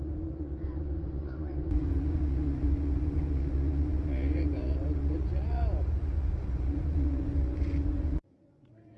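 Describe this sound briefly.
Steady engine and road rumble with a constant hum inside a moving passenger vehicle.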